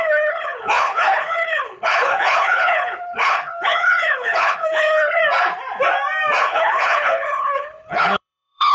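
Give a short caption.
Huskies howling together in a chorus of overlapping, wavering howls broken by short gaps.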